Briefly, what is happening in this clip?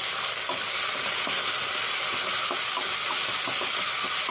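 Tomatoes, onion, green chillies, garlic and cashews sizzling in hot oil in a kadai.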